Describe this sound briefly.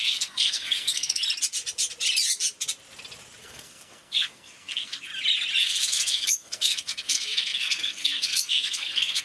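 A flock of budgerigars chattering and warbling nonstop, a dense mix of high chirps, squawks and quick clicks.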